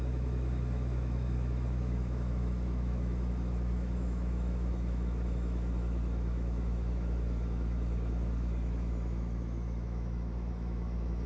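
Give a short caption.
Peterbilt 379 semi truck's diesel engine running on the road.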